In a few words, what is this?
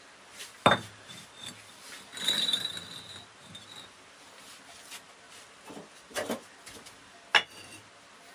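knocks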